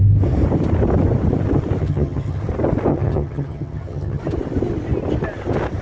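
Strong wind buffeting the microphone over the rush of a rough sea breaking against a seawall, slowly easing. A steady low car-engine hum cuts off about half a second in.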